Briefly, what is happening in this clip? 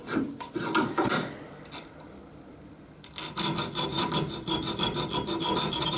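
Round needle file rasping on the edge of a steel knife blank clamped in a vise.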